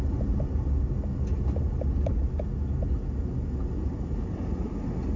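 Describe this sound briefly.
Steady low rumble of a vehicle driving along a city street, heard from on board, with light ticks now and then.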